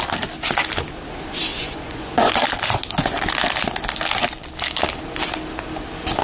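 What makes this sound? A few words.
plastic wrap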